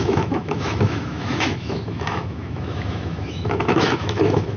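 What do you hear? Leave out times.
Hands handling and turning a cardboard toy box, with fingers tapping and scraping on the cardboard.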